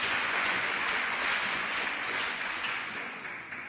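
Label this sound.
applause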